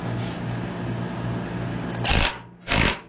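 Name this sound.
impact wrench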